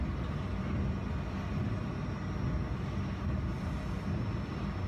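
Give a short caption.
Steady hum of a jewelry laser welding machine and its water chiller's fan running while powered on and idle, with no welding pulses.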